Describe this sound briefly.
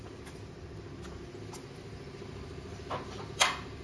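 Metal house gate being shut and its sliding latch bolt worked by hand.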